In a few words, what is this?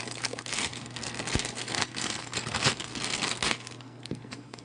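plastic packet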